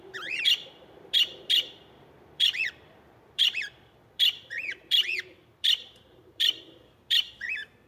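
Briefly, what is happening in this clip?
Cockatiels calling.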